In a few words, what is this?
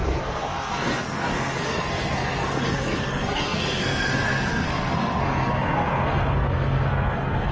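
vehicle engine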